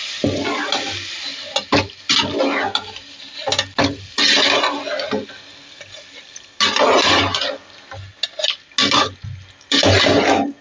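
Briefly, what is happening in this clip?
A metal spatula stirring diced bottle gourd in hot oil in a metal pot, with irregular scrapes and knocks against the pot and some frying sizzle.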